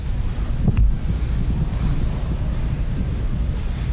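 Microphone handling noise as a hand-held microphone is passed to the next questioner: a steady rustling rumble, with a short knock about a second in.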